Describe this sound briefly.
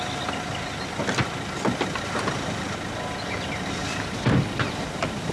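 A car pulls up.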